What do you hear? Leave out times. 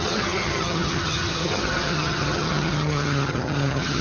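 Sport bike's engine held at high revs while the rear tyre spins in a stationary burnout, the tyre screeching against the pavement.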